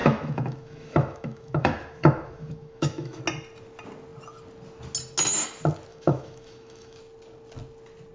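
A table knife cutting through focaccia in a glass baking dish: the blade clicks and scrapes against the glass in a string of short strokes, with a louder rasp about five and a half seconds in.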